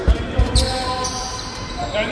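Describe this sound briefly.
Basketball bouncing on a wooden gym floor during a youth game, with voices calling out in the echoing hall.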